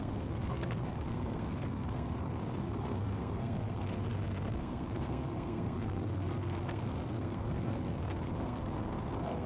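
The four CFM56 jet engines of an Airbus A340-300 running at takeoff thrust, heard from inside the cabin over the wing as the airliner lifts off: loud and steady throughout.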